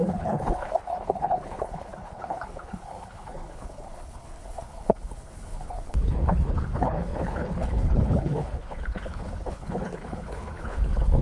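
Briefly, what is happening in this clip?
Muffled underwater sound of a camera in its waterproof housing: a low rumble of moving water with knocks and clatters from a snorkeler kicking and the housing being handled.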